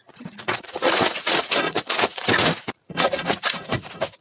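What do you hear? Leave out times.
Termite-eaten plywood being pried and scraped off a wall with a metal bar: repeated scraping and knocking, with broken pieces of crumbling wood clattering.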